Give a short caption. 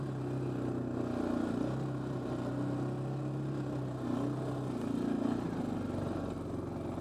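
Honda TRX350 FourTrax quad's single-cylinder four-stroke engine running at low speed.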